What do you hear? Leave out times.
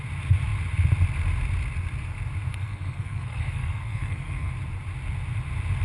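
Wind from the airflow of paraglider flight rushing over the camera microphone.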